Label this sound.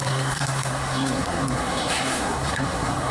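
circlip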